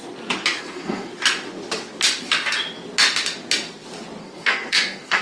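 Floor hockey sticks clacking and knocking on a tiled floor as play goes on: a run of sharp, irregular knocks, some close together, about a dozen in all.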